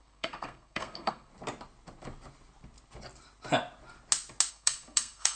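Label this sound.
gas igniter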